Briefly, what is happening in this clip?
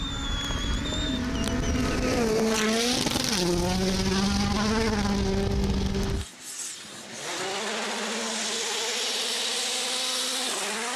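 World Rally Car's turbocharged four-cylinder engine on a gravel stage, its revs rising and falling repeatedly.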